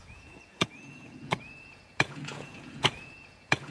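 A hand mattock chopping into stony garden soil: six sharp strikes, one about every three quarters of a second.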